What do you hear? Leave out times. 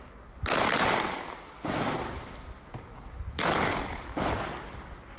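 Gunshots from a firing line of several shooters, about two dozen sharp reports at uneven intervals, each trailing off in a short echo.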